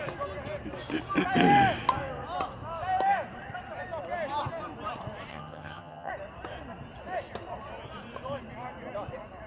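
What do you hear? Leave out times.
Shouts and calls from players and spectators at an outdoor soccer game, coming in short bursts.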